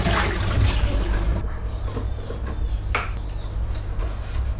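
Tap water running into a stainless steel bowl as rice is rinsed, stopping about one and a half seconds in. A steady low hum runs underneath, and there is one sharp click about three seconds in.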